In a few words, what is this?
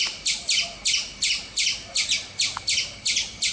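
bird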